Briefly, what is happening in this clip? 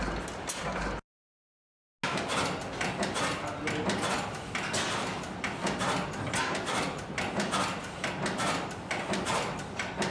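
Large antique stationary gas engines running.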